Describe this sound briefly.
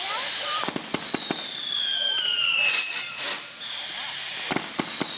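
Multi-shot consumer firework cake firing. There are two long whistles, each falling in pitch.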